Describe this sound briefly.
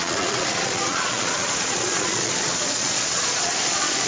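N-gauge model train running along its track, a steady, even running noise, with faint voices in the background.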